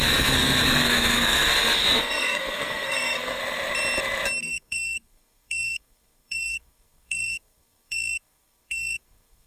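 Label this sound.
quadcopter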